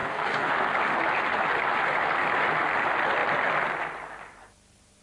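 Audience applauding, then dying away about four and a half seconds in.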